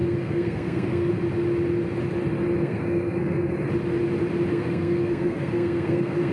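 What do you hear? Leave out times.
Steady cabin noise inside a Boeing 787-8 on the ground with its engines at idle.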